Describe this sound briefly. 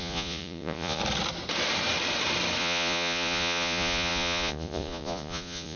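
Clicks and knocks of a plastic food-processor lid being fitted.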